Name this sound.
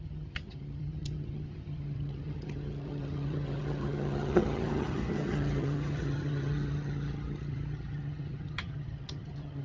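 vehicle engine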